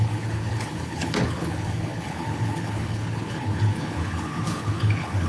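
Low, uneven rumble of a tabletop grill meal, with one sharp clink about a second in and a faint steady high tone.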